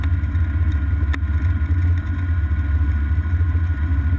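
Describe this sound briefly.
Golf cart driving along a paved road, heard from on board.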